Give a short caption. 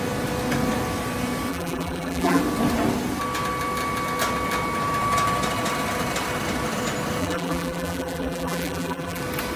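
Hydraulic shredded-paper baler running.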